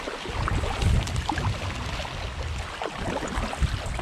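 Dagger Katana 10.4 hard-shell kayak being paddled: water splashing and lapping at the bow, with irregular drips and splashes from the paddle strokes. Wind buffets the microphone with an uneven low rumble.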